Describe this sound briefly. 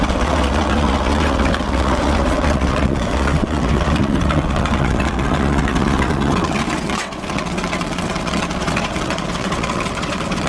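1968 Chevrolet C70 grain truck's engine idling steadily.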